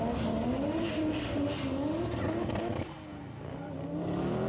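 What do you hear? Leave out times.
Drift cars, a Volvo 240 estate among them, revving hard.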